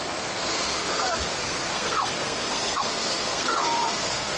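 A small dog whimpering, a few short high whines that fall in pitch, about one a second, at the sight of a deer.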